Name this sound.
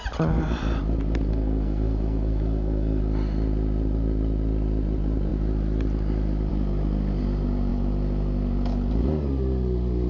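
motorcycle engine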